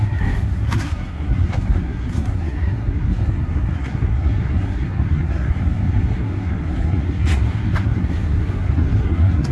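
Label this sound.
ambient rumble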